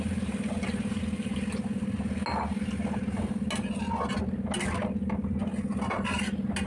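Metal spatula scraping and clinking against a metal kadai as whole small brinjals in watery masala gravy are stirred: a few sharp strokes from about two and a half seconds in, over a steady low hum.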